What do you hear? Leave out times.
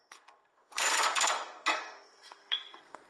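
Clecos being worked into a small metal bracket, making a run of small metallic clicks and snaps.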